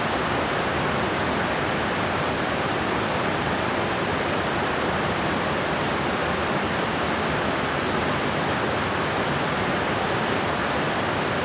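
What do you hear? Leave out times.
Rain falling steadily, an even hiss that neither builds nor fades.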